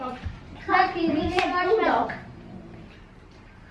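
A child's voice for about a second and a half, with one short sharp click partway through. Quieter room sound fills the rest.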